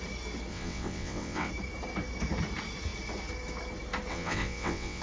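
Dialysis machine running with a steady hum and a high whine. Several knocks and clicks from the machine being handled, the loudest about four seconds in.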